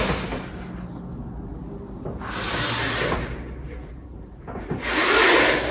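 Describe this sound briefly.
Cordless cellular shade being pushed up and pulled down by hand by its bottom rail: three swishing, rustling sweeps of the pleated fabric folding and sliding as the spring lift runs.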